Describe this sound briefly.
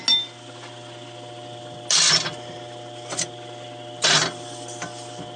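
A metal spoon clinking and scraping against a nonstick frying pan and ceramic bowls as cauliflower rice is served out.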